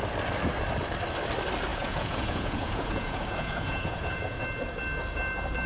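Hi-rail maintenance pickup truck running past on the rails, a steady rumble from its wheels on the track and its engine. Steady high-pitched ringing tones sound over it, with more joining about halfway through.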